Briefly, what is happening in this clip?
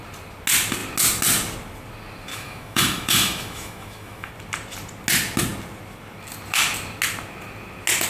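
Hard plastic Kinder Joy egg shells being handled.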